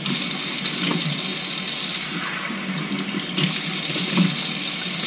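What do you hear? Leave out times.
Hot water running from a tap into a sink.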